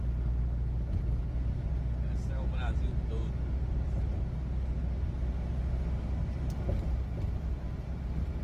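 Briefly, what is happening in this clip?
Truck engine and tyre noise heard inside the cab while cruising on a highway: a steady, low drone.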